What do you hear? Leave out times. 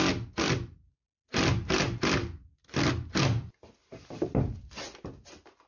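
Cordless drill driving a screw through a wooden board into a log wall.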